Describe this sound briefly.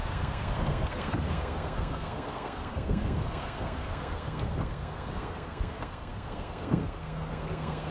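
Wind buffeting the microphone of a camera high on the mast of a Prindle 19 catamaran under sail at about 13 mph, over the steady rush of water along the hulls.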